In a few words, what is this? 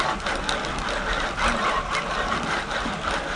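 fishing reel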